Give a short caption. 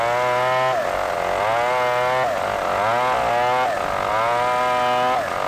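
Stihl MS 381 two-stroke chainsaw ripping lengthwise through a large log at full throttle.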